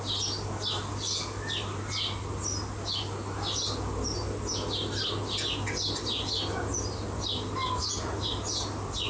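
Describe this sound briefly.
Garden birds chirping, faint: many short high chirps in quick succession throughout.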